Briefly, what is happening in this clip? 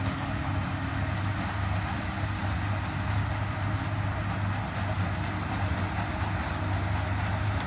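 Sugarcane harvester and the tractor beside it running steadily as the harvester cuts cane and loads it into the trailer; a continuous engine drone.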